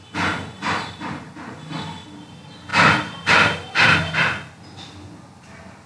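A person breathing hard and gasping close to the microphone: a string of short breathy gasps, weaker at first, then four louder ones in quick succession around the middle.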